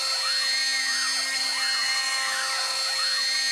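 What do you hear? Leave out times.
CNC router spindle at 18,000 rpm with a small end mill conventional-milling a circular hole in aluminum plate at a 0.03 in depth of cut, under a compressed-air chip blast.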